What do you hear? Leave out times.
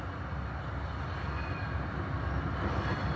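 An Amtrak Coast Starlight passenger train approaching, led by a GE Genesis diesel locomotive.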